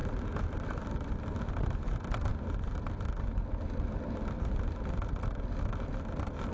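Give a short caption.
Steady rolling noise of a Milan SL velomobile riding along an asphalt road: tyre rumble and wind noise, heaviest in the low end, picked up by a dashcam mounted on the velomobile's shell.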